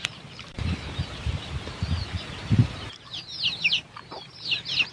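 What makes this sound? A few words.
birds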